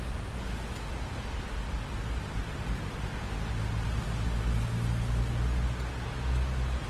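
Steady rain hiss with a low rumble of thunder beneath it. The rumble grows louder about four seconds in.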